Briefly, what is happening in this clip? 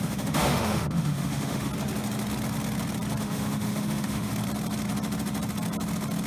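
Supercharged V8 of a front-engine dragster, up on wheel stands for a warm-up, idling steadily and loudly.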